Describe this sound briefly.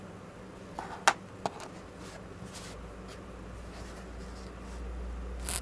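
Barbed felting needle stabbing wool into a foam felting pad.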